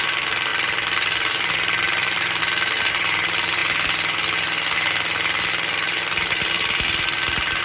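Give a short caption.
Cordless impact wrench spinning the lower nut off a tie rod end's ball-joint stud.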